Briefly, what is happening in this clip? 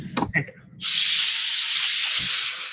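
A few keyboard key clicks.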